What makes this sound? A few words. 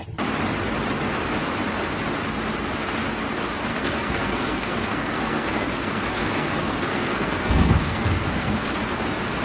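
rain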